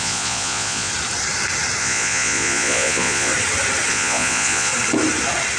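Chopped onions frying in hot oil in a kadai: a faint, steady sizzle with a couple of small ticks. The onions are being sautéed until soft.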